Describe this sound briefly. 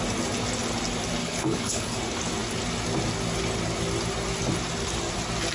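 T-bone steaks frying in a grill pan, a steady sizzle over a low hum, with a few sharp knocks of a knife on a wooden chopping board.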